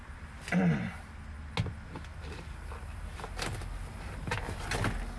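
Sharp clicks and light knocks from a manual truck's gear shift lever as it is pressed down by hand onto a shifter stub shimmed with tape to take up its play. A short voice sound comes about a second in, and there is a steady low hum underneath.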